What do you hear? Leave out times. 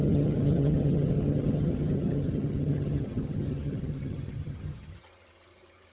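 Rain with a low rolling rumble of thunder, fading out.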